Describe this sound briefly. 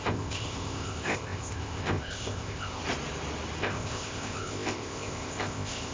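Inside a 1999 NovaBus RTS transit bus under way: a steady low engine drone, with constant rattles and clicks from the body and fittings.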